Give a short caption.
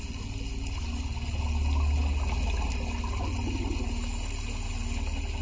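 Underwater sound of scuba diving.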